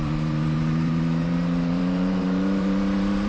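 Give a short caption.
2022 Yamaha XSR900's three-cylinder engine running through its stock exhaust under riding load, with a steady rush of wind.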